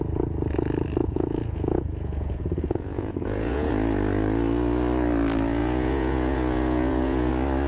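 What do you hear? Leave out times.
Off-road vehicle's engine running loud and close.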